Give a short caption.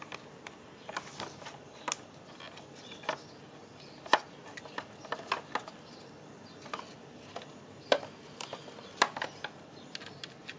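Irregular sharp clicks and taps of hard parts being handled.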